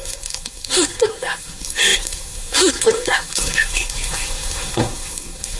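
A woman's soft chuckling, a few short laughs spread through, with a single knock about four and a half seconds in.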